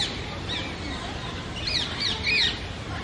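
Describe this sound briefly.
Rose-ringed parakeets calling: short, sharp, downward-sweeping chirps in quick runs of three or four.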